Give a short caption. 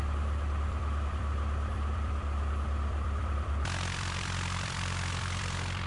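Piper Tomahawk's Lycoming O-235 four-cylinder engine and propeller running at low power on the ground, a steady low drone as the plane taxis.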